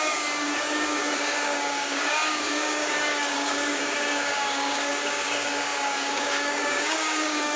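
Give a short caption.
Handheld emulsifier (immersion blender) mixing plaster of Paris and water in a bucket, its motor running with a steady high whine.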